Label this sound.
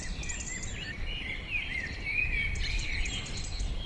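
birds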